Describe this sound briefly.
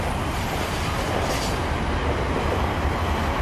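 Container wagons of a freight train rolling past on the rails: a steady rumble and rattle of wheels on track.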